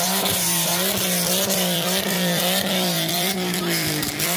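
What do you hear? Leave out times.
A car engine held at high revs, its pitch wavering rapidly up and down without letting off, with tyres squealing as the car spins its wheels on the pavement.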